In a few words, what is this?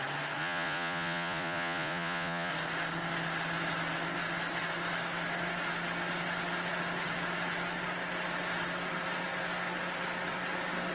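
blender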